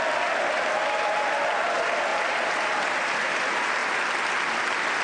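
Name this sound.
applause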